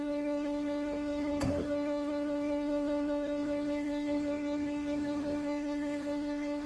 Sound Room In Marjaniemi, Hailuoto, Finnland - line tilt installation 04
Hailuoto, Finland